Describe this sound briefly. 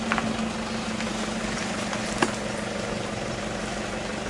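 Tow vehicle's engine idling with a steady hum, with a few faint ticks.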